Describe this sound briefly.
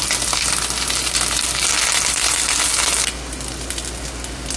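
Egg-and-glass-noodle dumplings sizzling and crackling in hot cooking oil in a frying pan, with a few sharp clicks and pops.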